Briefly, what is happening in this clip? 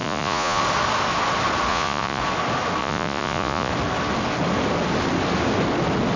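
Steady rushing tornado wind and storm noise from a film soundtrack.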